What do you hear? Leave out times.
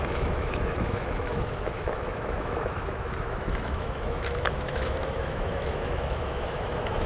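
Wind rushing over the microphone of a camera carried by a rider on a moving Onewheel electric board.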